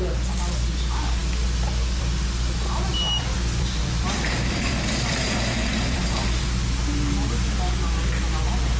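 Steady low hum with a constant hiss, likely room tone, with faint indistinct sounds and a single sharp click near the end.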